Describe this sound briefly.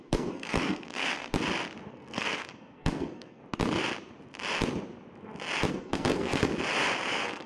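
Multi-shot consumer firework cake (1.25-inch, 49-shot) firing its last shots: a quick series of sharp bangs, each trailed by a short hiss.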